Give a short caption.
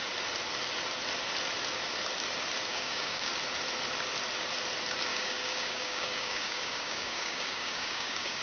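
HO scale model freight train rolling past on its track: a steady rushing hiss from the cars' wheels on the rails, with faint rapid ticking.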